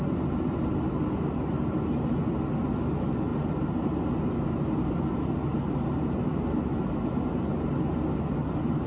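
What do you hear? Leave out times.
Steady low cabin noise of a Southwest Airlines Boeing 737 in flight: jet engines and rushing air heard from inside, at an even level throughout.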